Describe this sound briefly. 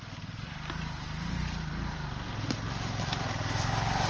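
Small motorcycle engine running as the bike rides closer over forest ground, growing steadily louder.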